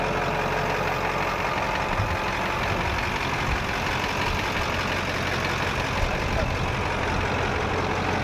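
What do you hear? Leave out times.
A pickup truck's LB7 Duramax 6.6-litre V8 turbodiesel idling steadily.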